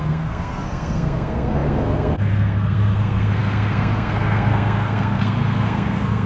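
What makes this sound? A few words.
motor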